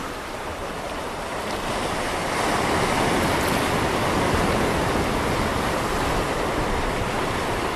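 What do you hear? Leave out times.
Ocean surf and wind ambience, a steady rushing wash that swells and ebbs.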